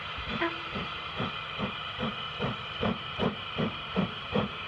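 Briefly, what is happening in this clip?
WD Austerity 2-8-0 steam locomotive 90733 working a freight train, its chimney exhaust beating steadily.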